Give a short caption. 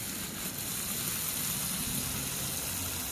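Water hissing steadily from a garden hose spray nozzle.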